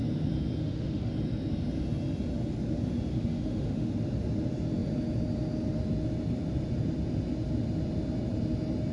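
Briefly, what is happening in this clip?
Steady cabin noise inside a jet airliner in flight: engine and airflow noise heard through the fuselage as a deep, even rumble with a few faint steady tones over it.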